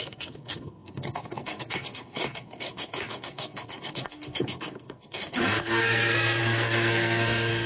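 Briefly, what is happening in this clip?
Ratchet with a 5/16 socket clicking in quick runs as the muffler bolts on a Stihl MS 390 chainsaw are tightened.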